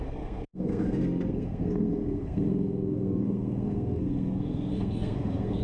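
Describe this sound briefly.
Yamaha R15 sport bike's single-cylinder engine running under way, a steady low engine drone.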